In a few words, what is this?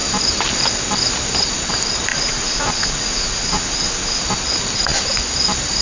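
insects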